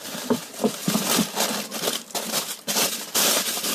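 Paper and plastic packing rustling and crinkling as a hand rummages in a cardboard parcel and draws out a paper packing slip, in short, irregular rustles that get a little louder near the end.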